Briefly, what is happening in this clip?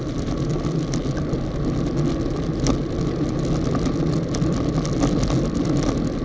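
Steady rush of wind and road noise on a bike-mounted Contour+ action camera riding in a road-race bunch at about 40 km/h, with frequent small knocks and rattles from the shaking camera mount.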